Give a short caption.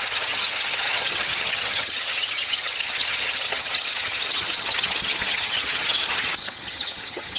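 Pieces of salt-and-turmeric-rubbed fish frying in hot oil in a kadai, with a dense, steady sizzle.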